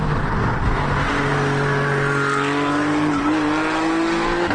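Porsche race car passing and accelerating away out of a corner, its engine note climbing steadily in pitch, then dropping sharply with an upshift near the end.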